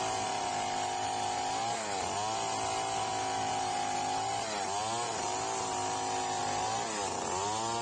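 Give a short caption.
Old long-bar two-stroke chainsaw running at high speed while ripping lengthwise through a teak beam. Its engine note dips and recovers again and again as the chain bogs under load in the cut.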